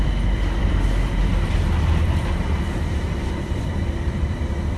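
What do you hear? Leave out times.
Running sound inside a JR East E721-1000 series electric train, its Mitsubishi IGBT VVVF inverter and traction motors humming over a steady rumble from the running gear.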